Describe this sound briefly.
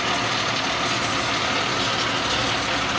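Concrete mixer truck's diesel engine running steadily.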